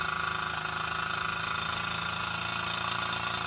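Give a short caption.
Scratch-built model steam engine running on compressed air from a small compressor, a steady mechanical running sound.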